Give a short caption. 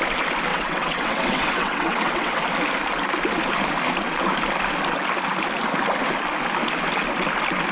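Shallow creek water running steadily around a gold pan being washed and swirled in it.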